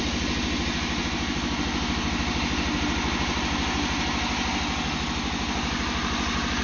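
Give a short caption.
Large vertical band sawmill running steadily, its drive giving a constant machine sound with a fast low pulse underneath.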